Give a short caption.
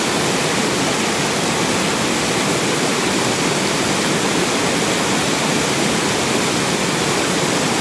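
River water rushing steadily over rocks through a small cascade, an even, unbroken rush.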